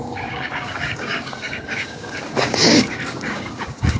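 A single short duck call about three quarters of the way through, over a faint background.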